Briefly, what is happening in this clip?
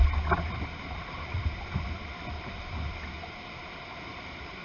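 Whitewater rapids rushing past a canoe's hull as the canoe is lined downstream on a rope, with water slapping and knocking against the hull.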